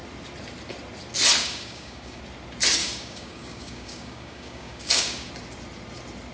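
A small piece of paper torn by hand: three short rips, the first a little under one and a half seconds in and the last about halfway through, over a quiet room.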